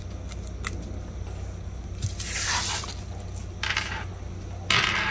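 A gold-plated brass charm bracelet being unfastened and handled: a few faint clicks of the toggle clasp and chain at first, then soft rustling swishes, and the chain links and charms clinking louder near the end.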